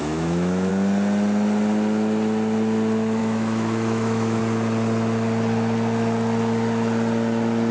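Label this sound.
lawn mower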